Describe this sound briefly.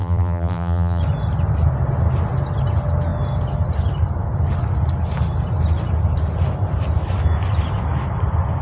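Insects chirring in one steady, high-pitched drone, over a low rumble and the soft footsteps of someone walking on a dirt track.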